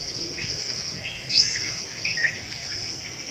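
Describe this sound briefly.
Steady, high-pitched chorus of insects with scattered short bird chirps.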